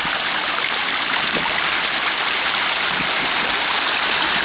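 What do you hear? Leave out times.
Muddy storm runoff from a downpour rushing over stones and gravel, a steady rushing of water.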